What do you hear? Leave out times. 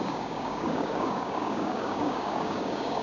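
Steady rushing road noise of a bicycle ride beside city car traffic, rising and falling without a break.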